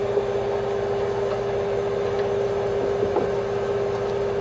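Steady machine hum holding one constant tone, with a faint tick or two.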